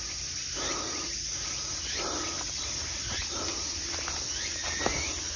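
Footsteps of a hiker climbing a wooded trail, soft irregular steps about once a second with an occasional sharp tick, over a steady high hiss.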